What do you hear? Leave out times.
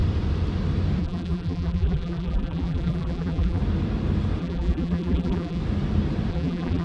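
Steady low rumble of a car driving on a wet freeway, heard from inside the cabin: road and tyre noise on rain-soaked pavement.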